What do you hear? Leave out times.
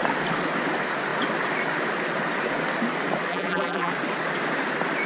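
Trout stream water running steadily.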